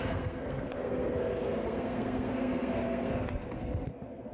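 A steady motor drone with a few sharp knocks from the camera jostling inside a bag.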